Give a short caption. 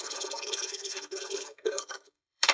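Hand hacksaw cutting through a circuit board clamped in a bench vise.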